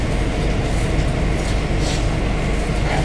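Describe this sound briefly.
GAZ-A64R42 Next minibus engine running with a steady low drone, heard from inside the passenger cabin, with the cabin's steady road and body noise over it.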